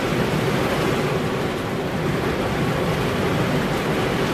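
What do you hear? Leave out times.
Heavy rain falling steadily, an even hiss of rainfall with no breaks or thunder.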